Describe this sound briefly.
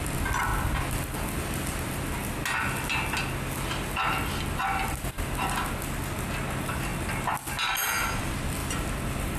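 Steel strip being worked on a steel bending jig into a pipe clamp.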